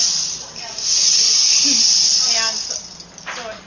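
Clay rainstick being tipped over, its loose fill running down through the nails inside in a high, even rushing hiss. It runs twice: the first pour ends just under a second in, and after a brief pause a second pour lasts about two seconds before dying away.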